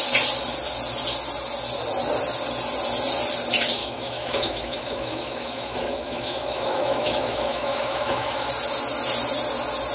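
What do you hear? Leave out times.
Water spraying from a handheld shower head onto a small piece of furniture in a shower stall, a steady splashing hiss.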